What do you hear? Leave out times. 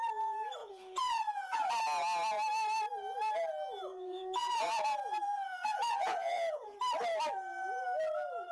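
Greyhound howling: long, wavering howls that glide up and down in pitch, one after another with short breaks between.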